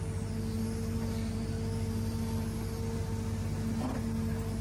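Excavator's diesel engine running steadily under hydraulic load, heard from the cab, with a steady hum. A short knock about four seconds in as the bucket dumps demolition debris into the steel dump truck bed.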